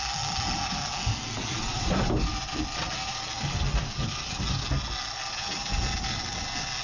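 Game-fishing reel's drag and clicker running with a steady whine as a hooked striped marlin takes line, over a low rumble.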